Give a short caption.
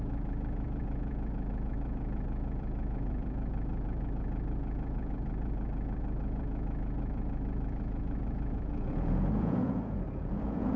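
Off-road vehicle's engine heard from inside the cabin while driving a rough dirt track, running steadily.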